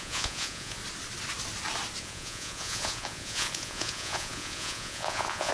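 Fingers rubbing and handling a pack of cotton crew socks and their cardboard wrapper band: soft scratchy rustling with a few light clicks, and a louder burst of crackly rustling near the end.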